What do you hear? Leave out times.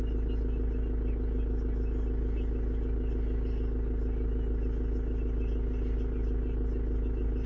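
Ford Transit Mk6 2.0 TDDi four-cylinder diesel engine idling steadily, a constant low rumble heard inside the cab.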